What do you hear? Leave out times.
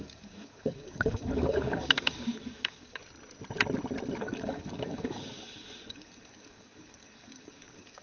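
Muffled underwater sound from a submerged camera.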